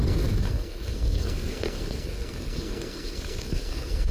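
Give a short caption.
Wind buffeting the microphone while skiing downhill.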